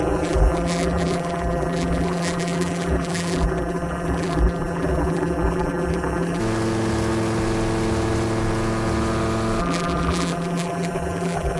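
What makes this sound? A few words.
aircraft engine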